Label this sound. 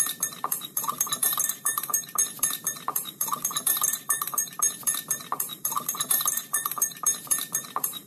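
spoon stirring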